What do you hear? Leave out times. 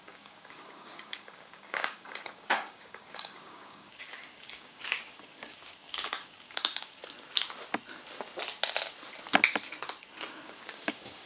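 British Shorthair kittens crunching dry kibble: an irregular run of short, sharp crunches and clicks as they chew.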